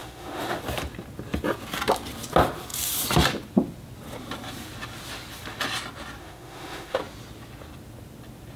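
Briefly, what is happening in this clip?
Textured kraft packing paper being unfolded and rustled by hand, with crinkling and small handling clicks.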